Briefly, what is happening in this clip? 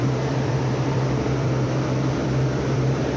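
Steady drone of running industrial machinery: a low hum with a few higher steady tones over a constant rushing noise.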